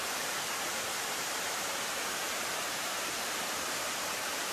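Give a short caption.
Mountain water rushing steadily: a constant, even hiss of falling and running water with no breaks or changes.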